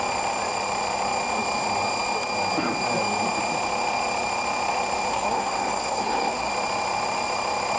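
Steady machine-shop running noise: a constant mechanical hum with several fixed high-pitched whines over it, unchanging throughout.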